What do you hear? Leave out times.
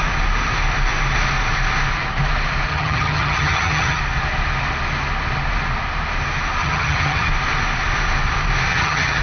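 Yamaha FZ6 motorcycle's inline-four engine droning at highway cruising speed under steady wind and road rush on the bike-mounted camera's microphone.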